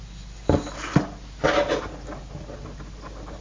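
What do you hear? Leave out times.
Handling noise from a wooden frame saw being worked with the hands over its cardboard box: scattered light clicks, knocks and scratches.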